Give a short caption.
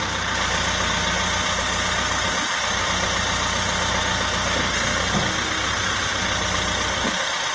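Terex 970B backhoe's Perkins four-cylinder diesel engine idling steadily, with a few short sharp clanks here and there.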